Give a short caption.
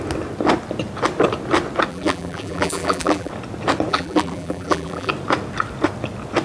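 A person chewing and biting food close to the microphone.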